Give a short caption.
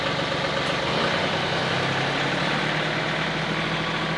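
A vehicle engine running steadily.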